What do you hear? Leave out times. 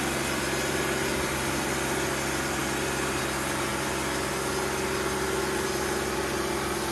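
Engine of a TimberKing 2220 portable bandsaw sawmill running steadily as the sawhead travels along a pine log, milling 2x8 boards.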